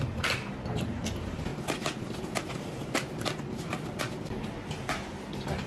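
Eating and tableware handling at a table: about eight irregular sharp clicks and taps, as light disposable bowls and utensils are handled during a meal.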